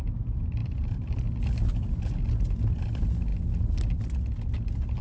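Steady low rumble inside the cabin of a Kia K3 compact car as it drives, the engine and tyre noise carrying mostly deep tones.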